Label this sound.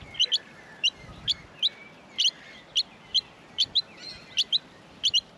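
baby bird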